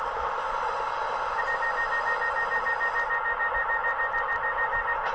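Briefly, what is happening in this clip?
Model train sound decoder playing a diesel engine running through a small, tinny speaker.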